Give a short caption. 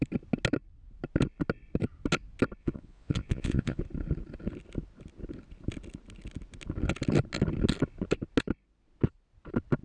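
Homemade GoPro rig knocking and scraping against the rough walls of a narrow borehole as it travels along the shaft: irregular sharp knocks and clicks, with bursts of low rumbling.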